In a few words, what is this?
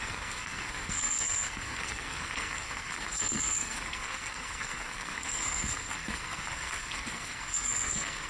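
animal call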